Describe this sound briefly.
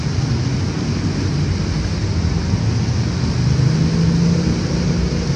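Fountain water falling from tiered stone basins into the pool below, a steady splashing rush, with a low rumble underneath.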